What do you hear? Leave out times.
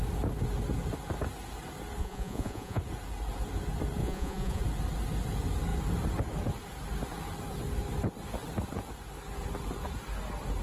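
Road and wind noise of a vehicle driving at highway speed.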